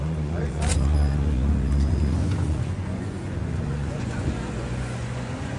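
Low rumble of road traffic that swells briefly about half a second in, under the voices of bystanders, with one sharp click.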